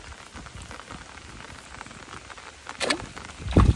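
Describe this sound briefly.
Rain pattering on pond water.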